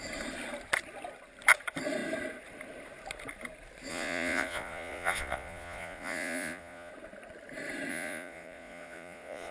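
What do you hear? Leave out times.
Muffled underwater sound of a snorkeler swimming: water gurgling and sloshing around the submerged camera.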